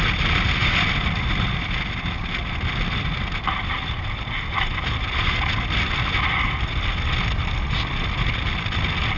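Land yacht sailing across a hard dry lake bed: wind rushing over the open-mounted camera's microphone mixed with the rolling rumble of the wheels, a steady noise that is heaviest at the low end.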